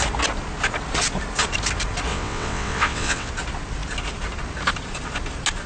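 Scattered sharp clicks and light knocks of hands handling parts and connectors inside an open desktop computer case, two of them louder, about half a second in and near the end.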